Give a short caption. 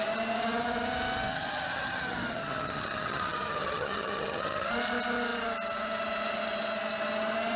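Eachine Wizard X220 racing quadcopter in flight, its four brushless motors and propellers whining steadily. The pitch swells and sags smoothly several times as the throttle changes.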